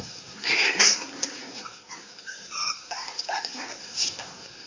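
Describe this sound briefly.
Young puppies play-fighting, giving small growls and short high whimpering squeals in quick runs.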